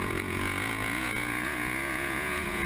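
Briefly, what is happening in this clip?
Honda TRX450R quad's single-cylinder four-stroke engine at race pace, revving hard and easing off again and again as the throttle is rolled off and back on.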